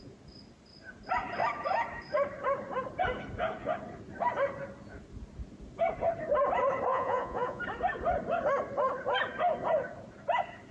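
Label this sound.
dog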